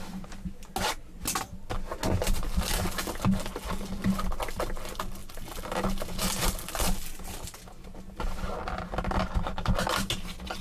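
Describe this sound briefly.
A cardboard blaster box of Panini Mosaic basketball cards and its foil card packs being torn open and handled: irregular bursts of tearing and crinkling.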